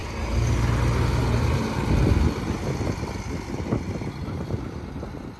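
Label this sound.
bus engine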